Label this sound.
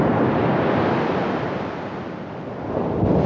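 ocean waves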